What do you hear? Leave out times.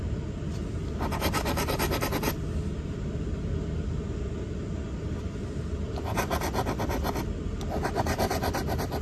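A coin scratching the coating off a lottery scratch-off ticket, in several bursts of rapid rasping strokes with short pauses between them.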